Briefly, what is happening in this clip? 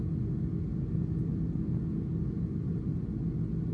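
Cabin noise of an Airbus A330-300 airliner in climb, heard over the wing: a steady, loud low rumble of the General Electric CF6-80E1 turbofans and the airflow, with a steady low hum running through it.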